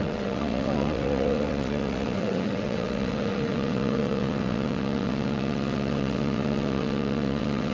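Crane engine idling steadily while the lifting slings are rigged around a yacht's hull, ready for the lift.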